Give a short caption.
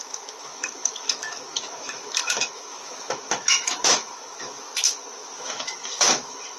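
Scattered small metallic clicks and taps of valve parts and a hand tool against an aluminium transmission valve body and metal tray.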